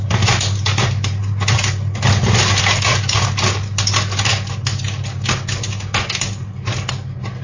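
Set caramelized sugar being snapped and broken into small pieces: a rapid, irregular run of crisp cracks and clicks.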